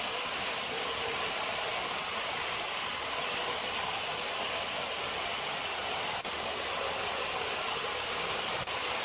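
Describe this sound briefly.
Large band sawmill's blade cutting lengthwise through a big log, a steady hissing rush of blade and sawdust.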